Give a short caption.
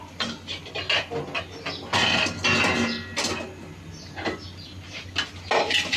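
A metal spoon clinking and scraping against a stainless steel pot while scooping thick curry paste mixture into banana-leaf cups. It comes as a series of irregular knocks and clinks.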